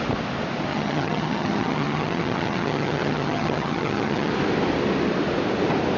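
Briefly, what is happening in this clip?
Steady rush of a waterfall heard through the forest, an even roar of falling water with a few faint light clicks.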